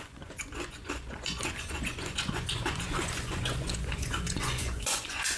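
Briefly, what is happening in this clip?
Crisp pani puri shells crunching and cracking as two people bite into them, with chewing in between.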